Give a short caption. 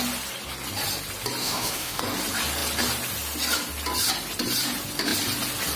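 A metal spatula scraping and stirring thick chili spice paste around a steel wok in repeated strokes, over the steady sizzle of the paste frying in oil. The paste is being sautéed until fully cooked and its water has cooked off.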